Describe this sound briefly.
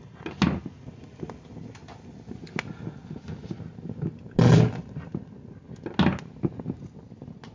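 A burning, sparking circuit board crackling and popping: irregular sharp cracks.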